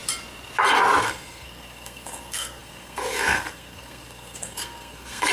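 Kitchen utensils scraping in short separate strokes, the loudest about half a second in: a utensil stirring in a stainless steel mixing bowl and a chef's knife scraping chopped onion across a wooden cutting board.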